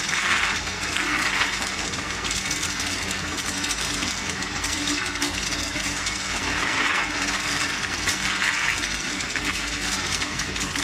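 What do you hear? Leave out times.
Tube ice machine harvesting: freshly cut ice tubes clattering down the stainless discharge chute into a plastic basin, swelling in surges several times, over the steady hum of the running machine.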